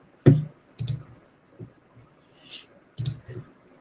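Three sharp clicks, about half a second in, a second in and just past three seconds, with a few fainter ticks between: clicking at a computer desk.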